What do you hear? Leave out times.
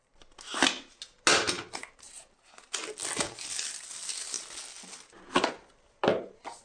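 Smartphone packaging being opened by hand: plastic film and card tearing and crinkling, with sharp clicks and rustles.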